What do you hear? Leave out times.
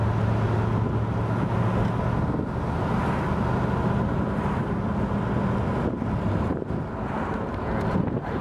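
The 1968 Buick GS 400's original 400 V8 engine, heard from inside the moving car.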